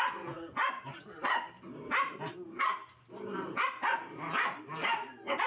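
Dog barking over and over in quick, even succession, about two to three barks a second, with a short pause about three seconds in.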